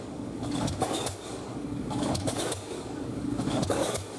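Pile-driving hammer striking concrete piles into the ground, with sharp blows roughly every one and a half seconds over a steady machine hum.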